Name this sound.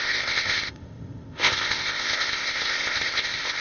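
welder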